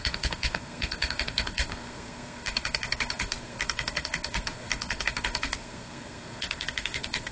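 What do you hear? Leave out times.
Typing on a Monsgeek M1W mechanical keyboard with Akko Piano V3 Pro switches, ST DS PBT keycaps, and plate/PCB foam plus a VHB sheet for dampening.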